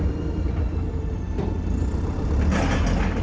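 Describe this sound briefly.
JCB 3CX backhoe loader's diesel engine running steadily.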